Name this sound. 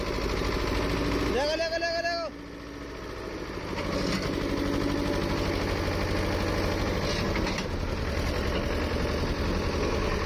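tractor engine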